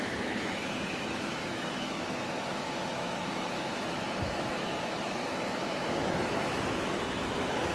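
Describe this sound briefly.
Pet blow dryer running, a steady loud rush of air with a thin high whine over it.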